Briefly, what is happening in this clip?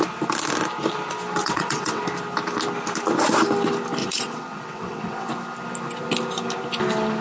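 Irregular small clicks, taps and light rattles as a plastic instrument enclosure, circuit boards and cables are handled and fitted together during assembly.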